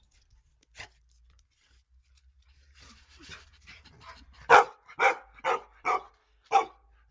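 Rottweiler barking five times in quick succession, about two barks a second, starting about four and a half seconds in.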